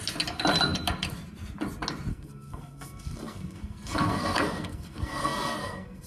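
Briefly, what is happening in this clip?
Metal clicks and scraping as a large socket is turned by hand on a trailer axle's spindle nut.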